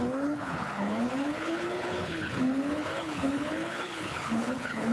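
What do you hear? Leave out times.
BMW E36 3 Series doing donuts on wet tarmac.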